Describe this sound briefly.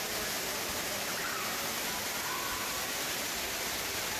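Tall man-made indoor waterfall pouring down a planted rock wall: a steady, even rush of falling water.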